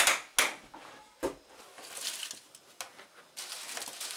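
Three sharp knocks from a plastic toy garbage truck being handled, the last about one and a half seconds in, followed by lighter clatter.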